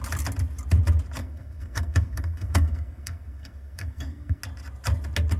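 Eurasian magpie pecking and poking about in its wire cage: irregular sharp clicks and taps of its beak against the bars, bowl and tray, with a few dull thumps.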